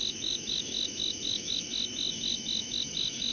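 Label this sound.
cricket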